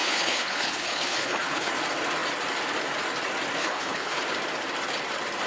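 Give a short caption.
Wooden roller coaster's chain lift running, with its electric drive motor and gearbox.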